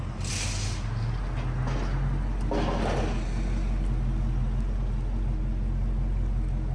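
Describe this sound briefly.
Supercharged 6.2-litre HEMI V8 of a 2023 Dodge Charger Hellcat Redeye Jailbreak idling with a steady low rumble.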